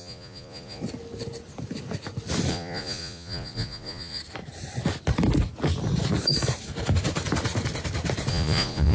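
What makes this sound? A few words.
pencil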